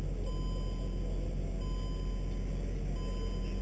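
BMW M3's engine idling steadily with a low, even hum while the car stands still.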